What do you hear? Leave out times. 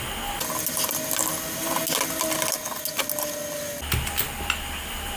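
Angle grinder screws and plastic housing parts clicking and clinking as the tool is taken apart by hand.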